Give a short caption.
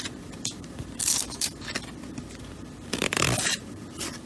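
Paper trading cards sliding and flicking against one another as they are flipped through by hand: a series of short, soft swishes.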